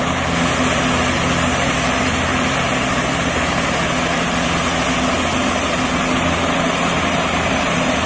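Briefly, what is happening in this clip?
Bell 206B-3 JetRanger III helicopters running on the ground with rotors turning. A steady high turbine whine sits over the rotor and engine noise, with no rise or fall.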